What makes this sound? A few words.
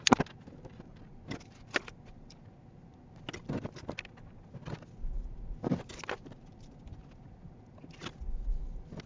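parts handling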